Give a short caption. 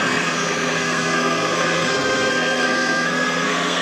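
Diesel truck engine sound from RC scale model trucks, running steadily at idle-like speed.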